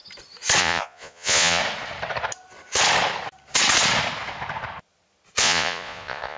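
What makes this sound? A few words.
muzzle loader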